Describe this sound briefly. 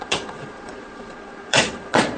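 A hammer striking a curved strip of sheet steel over a wooden former held in a bench vise, shaping the curve of a replacement bonnet-brace section.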